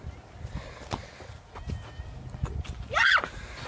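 A football struck hard once with the foot about a second in, a single sharp thump. Near the end comes a short, high-pitched celebratory yell that rises and falls.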